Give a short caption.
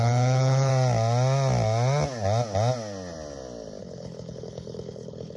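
Stihl 075 two-stroke chainsaw.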